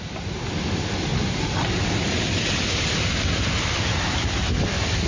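Severe wind storm: strong wind blowing with heavy rain, the gusts buffeting the microphone in a heavy, fluttering rumble.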